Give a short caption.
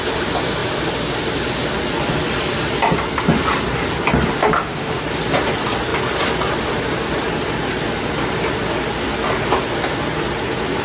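Onions, green bell pepper and garlic sizzling in butter in a frying pan, with a spoon knocking and scraping against the pan.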